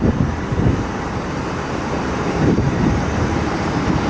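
Dassault Falcon 900 three-engine business jet departing, its jet engines making a steady rumble.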